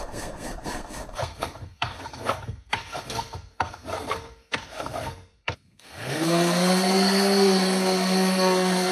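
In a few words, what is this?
hand saw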